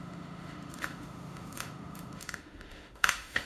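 A water cooler humming steadily, a low hum with a higher whine above it, that cuts off a little over halfway through. Light taps and rustles of transfer tape and paper being handled on a table, louder near the end.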